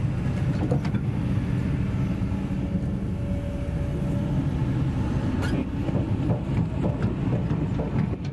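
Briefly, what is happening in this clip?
Kobelco SK200 crawler excavator's diesel engine running steadily under load, with frequent metallic clanks and squeaks from its steel tracks and working gear as the machine moves.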